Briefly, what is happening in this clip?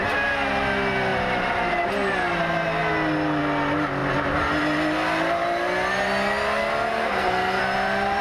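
Porsche 911 GT3 R's naturally aspirated flat-six race engine at racing speed, heard from inside the cockpit.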